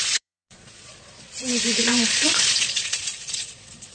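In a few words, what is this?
frying oil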